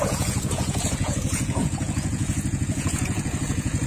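A small engine running steadily with an even, fast chugging pulse, under a steady high hiss.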